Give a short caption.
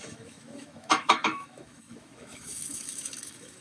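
Kitchen utensils knocking against a crêpe griddle.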